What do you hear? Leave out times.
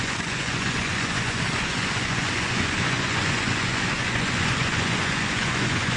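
Refrigerant gas hissing steadily out through the hose of a refrigeration gauge manifold as the compressor is emptied of its refrigerant.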